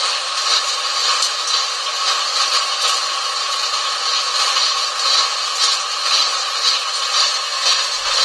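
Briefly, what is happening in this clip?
Harrison lathe running while turning a shaft, a steady mechanical hum and hiss with faint scraping and light ticks.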